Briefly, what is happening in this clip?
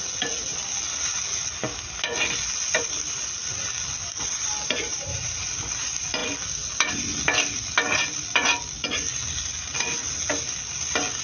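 Cubed vegetables sizzling in hot oil in a black pan with a steady high hiss, while being stirred, with frequent short scrapes and clicks against the pan.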